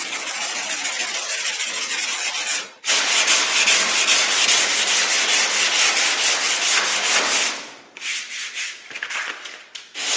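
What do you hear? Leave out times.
Hand block-sanding of cured Evercoat aluminum-filled body filler with 100-grit paper on a DuraBlock, knocking the filler down on a steel car body.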